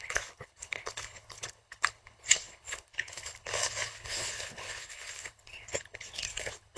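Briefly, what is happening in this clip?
A pig chewing iceberg lettuce: irregular wet crunching and lip-smacking, with louder bouts of munching as he tears at the head.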